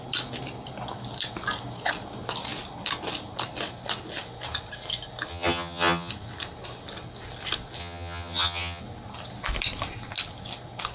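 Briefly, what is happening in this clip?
Close-miked chewing and biting of a chicken gyro and fries, with irregular sharp wet mouth clicks.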